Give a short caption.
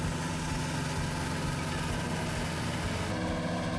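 Grillo FD 2200TS front-deck ride-on mower running steadily, its engine a continuous low drone under a hiss.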